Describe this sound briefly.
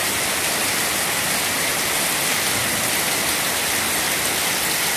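Heavy tropical rain pouring steadily onto a flooded concrete yard, a constant hiss of drops splashing into standing water.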